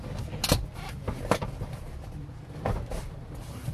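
A few sharp clunks and knocks from a car's front seat and its mounting hooks as the seat is lifted and pulled back to unhook it, the loudest about a second in, over a low steady hum.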